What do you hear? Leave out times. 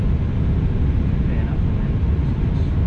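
Steady low rumble inside a jet airliner's cockpit as it taxis on idle engines.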